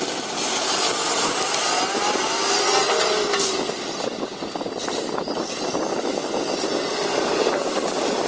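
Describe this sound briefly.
Diesel engines of a Liaz 18.33 and a DAF LF truck running and revving as the trucks manoeuvre at low speed, with a few sharp knocks along the way.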